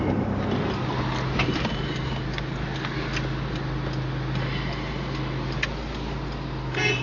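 Vehicle engine and road noise heard from inside the cab while driving slowly: a steady low hum whose pitch shifts slightly about one and a half seconds in, with a couple of sharp clicks.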